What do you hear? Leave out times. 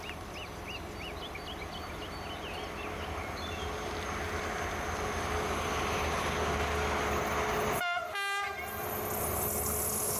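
SNCF CC 72000 diesel locomotive hauling a freight train.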